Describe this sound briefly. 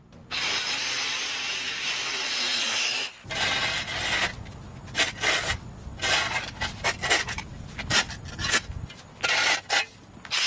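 Repeated scraping strokes of a flat shovel along the concrete edge of a sidewalk, clearing packed dirt and overgrown grass.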